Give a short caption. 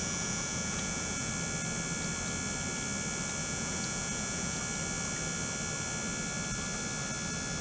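Ultrasonic cleaning rig running: a steady electrical hum with several steady high-pitched whining tones.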